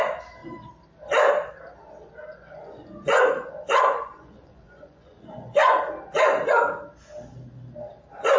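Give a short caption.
Shelter dog barking repeatedly in a kennel, in runs of two to five sharp barks separated by short pauses.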